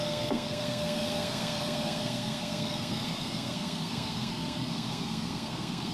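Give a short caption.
ÖBB class 1144 electric locomotive with its regional train moving away.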